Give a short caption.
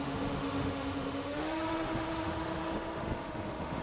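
Motorboat engine running at speed while towing an inflatable tube.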